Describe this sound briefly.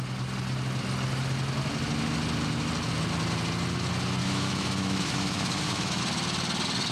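International heavy super stock pulling tractor running flat out under load down the track.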